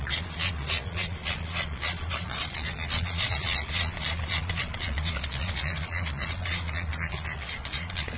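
Puppies panting fast, about three breaths a second, softer in the last few seconds, over the steady low rumble of a car.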